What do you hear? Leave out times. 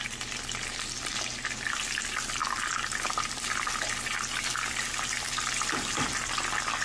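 Breaded veal scallops frying in shallow hot oil in a pan.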